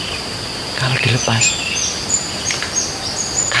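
A steady high-pitched insect drone runs throughout, with a series of short, very high chirps repeating from about halfway on. A man's voice murmurs briefly about a second in, and speech begins again right at the end.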